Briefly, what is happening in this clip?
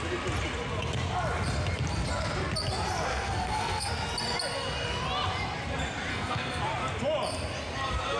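Basketball bouncing on a gym's hardwood floor amid shouting and talking from players and spectators, echoing in the large hall, with a few short high-pitched squeaks.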